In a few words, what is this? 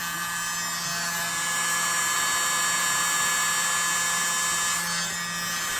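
electric blower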